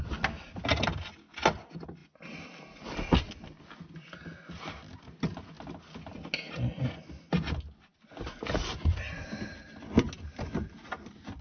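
Irregular clicks, knocks and rubbing as hands handle the fuel hoses, wiring and metal hose clamps on a car's in-tank fuel pump assembly.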